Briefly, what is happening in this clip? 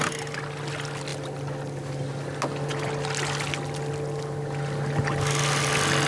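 Cordless electric fillet knife running with a steady motor hum as its blades saw through freshwater drum.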